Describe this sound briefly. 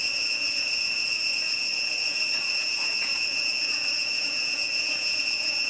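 Steady, high-pitched insect drone that holds one even pitch throughout.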